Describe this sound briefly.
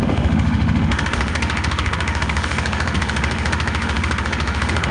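Small fishing boat's engine running steadily underway with a fast, even beat.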